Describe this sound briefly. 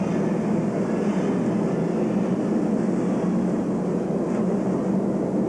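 Tour boat's engine running steadily, a constant low drone heard from on board.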